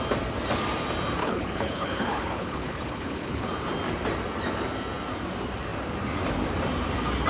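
Steady machinery noise of a robotic car-body assembly line: a continuous mechanical hum and rumble with a few short, sharp knocks.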